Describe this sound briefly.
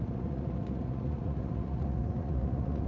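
Steady road and engine noise heard from inside a vehicle cruising at speed on an expressway: a low, even rumble of tyres and drivetrain with a faint hum whose pitch shifts slightly.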